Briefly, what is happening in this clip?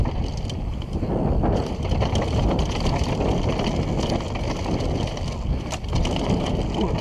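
Downhill mountain bike riding fast down a dirt trail, with loud steady wind buffeting on the camera microphone, tyre noise, and short knocks and rattles from the bike over bumps.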